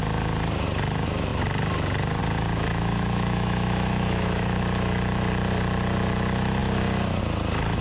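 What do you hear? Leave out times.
Small single-cylinder turbocharged diesel go-kart engine running hard under load with a heavy clatter, its pitch rising and falling as it revs. The owner hopes the hard clacking is the fuel pump and not a rod.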